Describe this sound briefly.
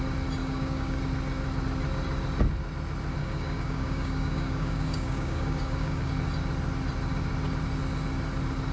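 Vehicle engine running steadily.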